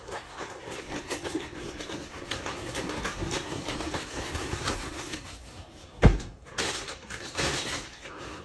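Plastic packaging of diamond painting drills rustling and crinkling as it is handled, with small clicks and taps and a louder stretch of rustling about six and a half seconds in.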